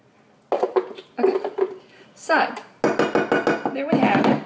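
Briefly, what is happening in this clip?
A spoon scraping and knocking against a container as frozen-banana ice cream is scooped out, in several short bursts of rapid clatter with brief pauses between them.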